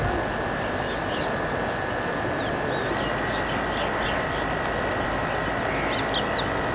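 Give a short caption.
Outdoor rural insect chorus.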